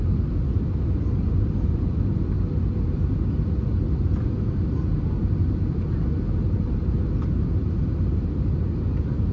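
Steady low rumble inside the cabin of an Airbus A320-200 on final approach: engine and airflow noise heard from a window seat just behind the wing.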